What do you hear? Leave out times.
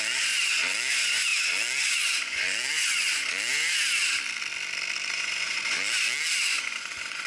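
Husqvarna T540 XP top-handle two-stroke chainsaw running.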